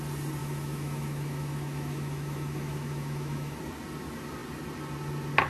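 Steady low electrical hum with a fan-like hiss from an induction cooktop heating a rectangular egg-roll pan, the hum cutting out for about a second near the middle and then coming back. Near the end, two sharp knocks.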